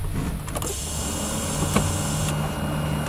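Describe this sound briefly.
BMW E36's electric heater blower and electric heater water valves running with the ignition on and the engine off.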